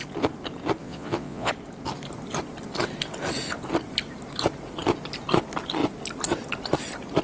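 Close-miked chewing with wet lip smacks and mouth clicks, a few sharp clicks a second at an uneven pace.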